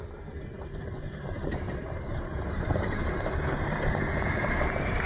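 Land Rover Discovery 3 with its TDV6 diesel driving toward the listener on a gravel track, the engine rumble and the crunch of tyres on loose stones growing steadily louder as it nears. A single sharp click right at the start.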